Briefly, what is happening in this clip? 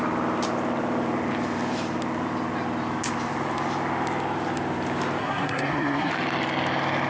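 Boeing Stearman biplane's radial engine in a low flypast.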